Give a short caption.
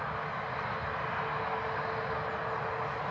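Airbus A320neo jet engines at taxi idle: a steady rushing hiss with a constant mid-pitched whine.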